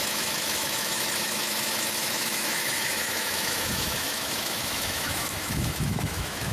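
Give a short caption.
Toyota Corolla Verso's four-cylinder VVT-i petrol engine idling steadily, heard close up over the open engine bay.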